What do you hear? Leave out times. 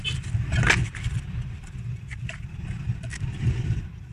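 Handling noises as fabric straps and a small steel plate are moved about on a galvanized steel plate on a wooden bench: a few light clicks and scrapes.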